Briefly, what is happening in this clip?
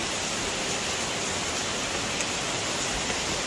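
Steady rushing of falling water from Wentworth Falls, slowly getting louder as the falls are approached, with a few small clicks.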